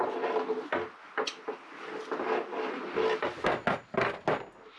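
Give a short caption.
Hand tools being handled on a wooden shelf: rubbing and clicking as a crimping tool is worked on a cable lug.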